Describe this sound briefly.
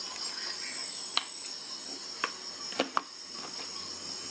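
Metal guide rods of a Lansky sharpening kit being handled in their plastic case: scattered sharp clicks and clacks as rods knock against each other and snap into the case's slots, over a steady high-pitched trill.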